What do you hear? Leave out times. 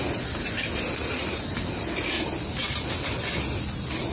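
Outdoor ambience: a steady high-pitched hiss, with soft scattered taps and scuffs of footsteps on a concrete path.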